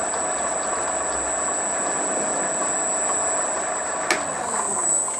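Small metal lathe running steadily with a high whine while turning down the end of a small steel part. About four seconds in there is a click and the lathe winds down, its pitch falling, before the sound drops away abruptly.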